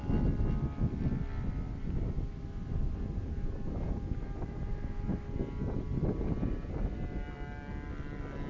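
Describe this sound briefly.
Engine and propeller of a large radio-controlled scale de Havilland Beaver model in flight, heard from the ground, its pitch shifting up and down as it flies its circuit. Wind rumbles on the microphone underneath.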